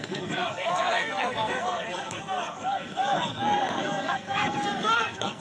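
Many overlapping voices of players and onlookers at a soccer match shouting and calling out across the field, none of it clearly made out.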